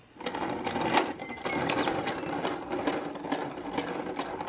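A child's plastic toy push lawn mower clattering rapidly and steadily as it is pushed along concrete, starting about half a second in.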